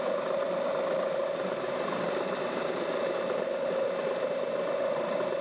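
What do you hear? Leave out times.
Grinding machine running steadily under load.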